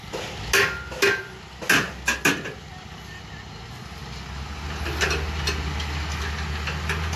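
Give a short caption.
Construction-site machinery running with a low, steady engine drone, broken by sharp knocks.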